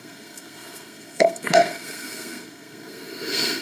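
Small handling sounds: two short clicks about a third of a second apart a little before halfway, then soft hissing noise that swells briefly near the end.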